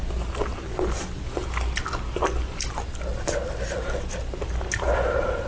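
Close-miked eating sounds: chewing and slurping mouthfuls of spicy malatang, with scattered sharp clicks of wooden chopsticks against the stainless steel pot.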